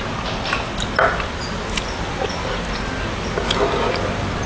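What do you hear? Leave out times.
Eating and handling sounds over quiet room tone: chewing, with a few sharp clicks and taps as a metal spoon and bamboo satay skewers are handled on a wooden board.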